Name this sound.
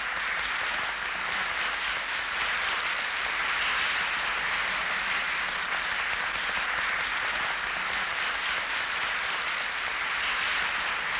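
crowd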